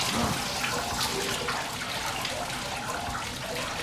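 Strings of hanging scallop shells clattering against one another as a hand brushes through them: a dense, steady run of many small clicks and rustles.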